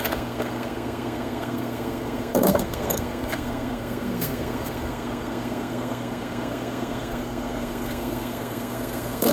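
Small single-cylinder engine of a Craftsman push mower running with a steady hum, the mower whose engine struggles to keep running or idle. Two sharp metallic clanks break in, about 2 seconds in and again about 9 seconds in.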